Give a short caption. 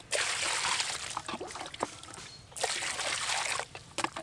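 Cow intestines being washed by hand in a plastic basin of water.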